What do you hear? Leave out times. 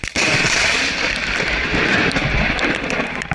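A close lightning strike.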